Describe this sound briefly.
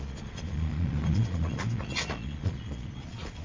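Scattered metal clicks and clinks of a wrench working the bolts of a front brake caliper bracket.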